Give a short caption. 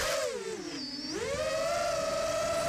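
FPV quadcopter's electric motors and propellers: two short bursts.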